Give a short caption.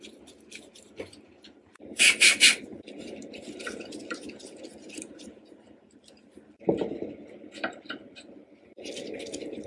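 Metal scraping, rubbing and clinking as a rusty 1891 sewing machine is taken apart by hand with a screwdriver and a pick.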